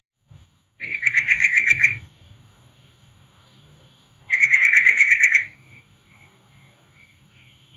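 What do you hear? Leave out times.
Female yellow-vented bulbul calling.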